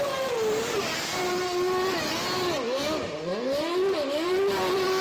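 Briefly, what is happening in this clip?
Formula One car engine held at high revs while the car spins donuts with the rear tyres smoking.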